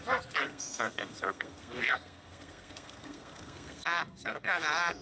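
Crested myna calling on a cue to sing: a run of short whistles, squawks and sliding notes, quieter in the middle, with a louder stretch of chatter near the end.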